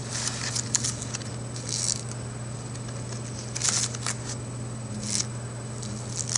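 Fingers brushing over rose and carnation petals in a bouquet: faint, soft, scratchy rustles in short brushes, about five of them, over a steady low hum.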